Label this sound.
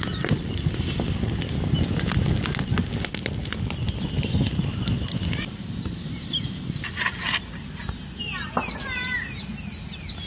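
wood fire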